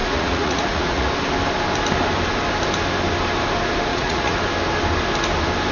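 Computer mouse clicking: about five quick double clicks spread out over several seconds, over a steady low hiss.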